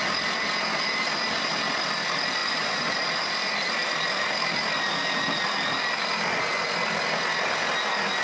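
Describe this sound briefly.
Handheld electric grinder running steadily with a high whine, its disc worked in circles over wet terrazzo slurry to smooth it.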